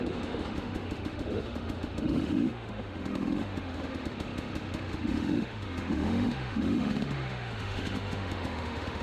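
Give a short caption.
Dirt bike engine running under load on a trail, its pitch rising and falling again and again as the throttle is rolled on and off, with occasional knocks and clatter from the bike.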